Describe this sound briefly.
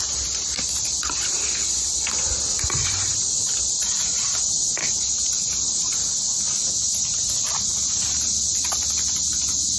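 Steady high chirring of insects, with a few sharp clicks and taps scattered through it.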